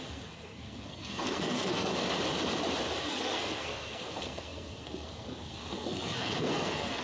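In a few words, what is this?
water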